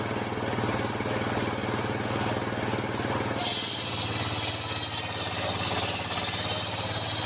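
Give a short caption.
Engine-driven mobile circular sawmill ripping an acacia log lengthwise.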